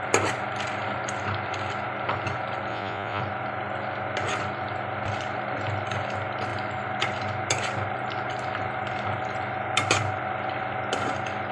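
A metal spatula stirs and scrapes dry-roasting cashews and almonds around a kadai. The nuts clatter and the spatula clinks sharply against the pan now and then, over a steady hum.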